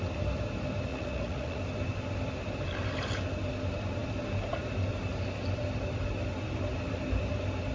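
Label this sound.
hum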